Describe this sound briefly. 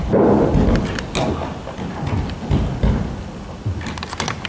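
Ice-tool picks and crampon points clicking, knocking and scraping against the holds and panels of an artificial dry-tooling wall as a climber moves up.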